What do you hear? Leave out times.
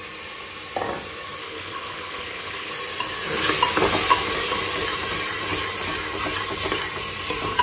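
Rice frying and being stirred in hot oil in an aluminium pressure cooker.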